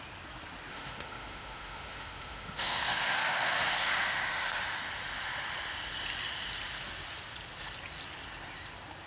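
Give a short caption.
Coconut water poured from a freshly opened green coconut into a wok of blue crabs on a wood fire.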